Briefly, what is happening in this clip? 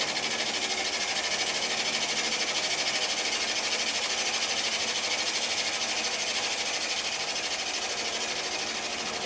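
Milling machine cutting cast iron with a roughing end mill: a loud, harsh grinding chatter in runs broken by short gaps.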